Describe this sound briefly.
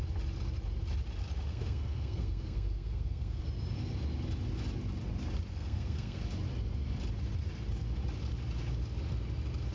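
Onboard sound of a Scania N230UD OmniCity bus on the move, heard inside the passenger saloon: its 9-litre five-cylinder diesel engine running under way as a steady, deep drone, with some growl in it.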